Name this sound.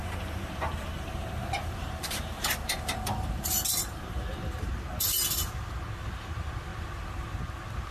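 clinks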